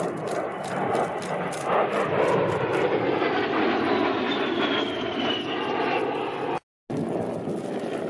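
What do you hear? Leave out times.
Military jet flyby.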